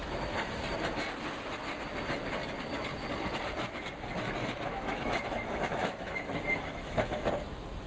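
Construction-site work: irregular metallic clanking and knocking over a steady background din, with a brief squeal about six seconds in.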